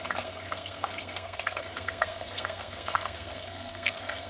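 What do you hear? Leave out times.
Sliced onions sizzling and crackling in hot mustard oil in an iron kadhai, a steady hiss full of small pops over a low hum.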